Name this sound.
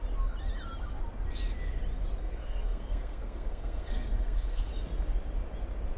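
diesel locomotive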